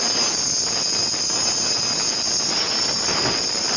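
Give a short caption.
Electric angle grinder running with a steady high whine.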